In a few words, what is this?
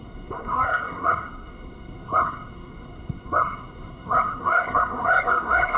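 goose call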